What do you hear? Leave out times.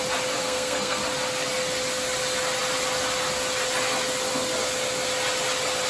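Pet blow dryer at a self-serve dog wash running steadily, air rushing through its hose with a steady whine as it is worked over a wet dog's coat.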